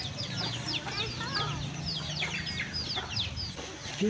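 Chickens: a rapid run of short, high, falling chirps, several a second, with a few soft clucks mixed in.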